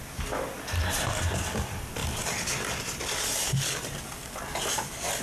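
Soft handling noises in a small room: scattered light knocks and rustles, with a sharper knock a little before four seconds in.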